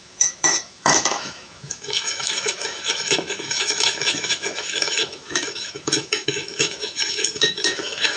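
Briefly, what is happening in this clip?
Metal spoon stirring glue slime in a glass bowl, scraping and clinking against the glass in two long stretches, with a few sharp clinks between them as the spoon knocks on glass.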